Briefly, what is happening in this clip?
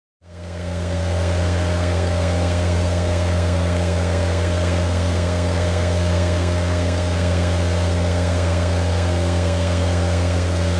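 Viking 130 four-cylinder aircraft engine running steadily at constant speed, driving a spinning propeller.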